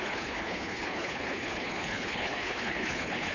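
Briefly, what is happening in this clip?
Truckee River running over shallow rocky riffles: a steady rush of water that grows slightly louder.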